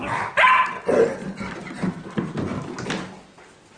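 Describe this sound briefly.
A puppy and an adult dog at play.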